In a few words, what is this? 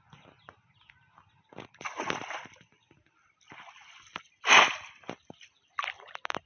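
water splashing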